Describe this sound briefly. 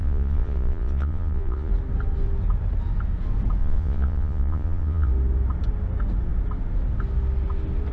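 Car driving, heard from inside the cabin: a steady low rumble of engine and road.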